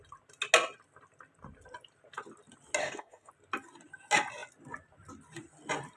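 A spoon knocking and scraping against a metal pot while stirring a simmering beef curry, in irregular clinks a second or two apart with softer scrapes between.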